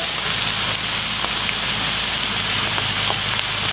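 Sliced carrots, onions and green peas sizzling as they fry in oil in a large pan: a steady hiss with a few faint ticks, cutting off suddenly near the end.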